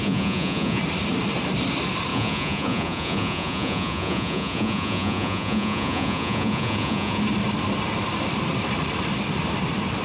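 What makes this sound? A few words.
train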